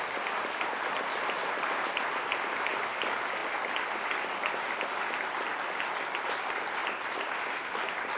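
Large audience applauding, many hands clapping in a steady, dense patter.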